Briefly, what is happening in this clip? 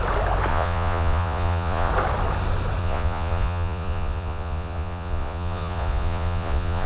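Shoreline ambience: a steady low wind rumble on the microphone.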